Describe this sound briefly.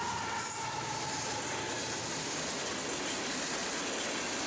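Horn of a CSX GE AC6000CW locomotive sounding the grade-crossing signal.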